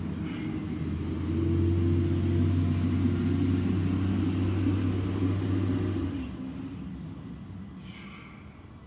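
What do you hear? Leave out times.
Low rumble of a passing motor vehicle.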